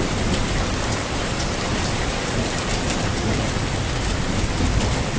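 Steady rain falling, an even hiss with scattered individual drop hits, which cuts off abruptly near the end.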